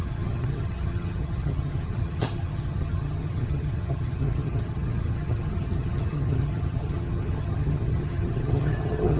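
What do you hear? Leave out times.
Steady low rumble of an Amtrak passenger train running along the track, heard from inside the passenger car, with scattered faint clicks.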